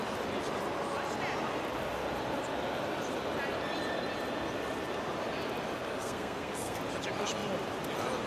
Glockenschlag. Am Schluss ein Männerchor.
Museumstrasse, Zürich, Switzerland, 15 June 1998